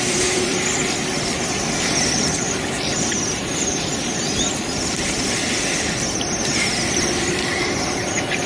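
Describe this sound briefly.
Steady outdoor ambience with a low rumble, over which a few faint, short high bird calls sound now and then.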